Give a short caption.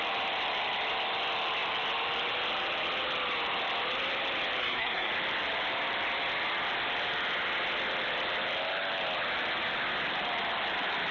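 Two-stroke chainsaw engine driving a homemade snowblower, running steadily, its pitch wandering up and down.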